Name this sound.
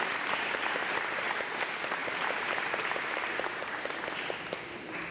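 audience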